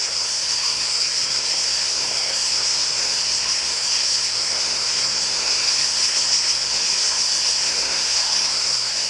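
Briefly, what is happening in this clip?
Steady rush of running water.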